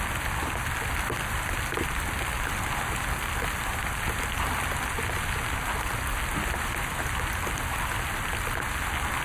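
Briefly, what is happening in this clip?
Steady rain falling, with scattered drops ticking nearby. Three louder single drips stand out.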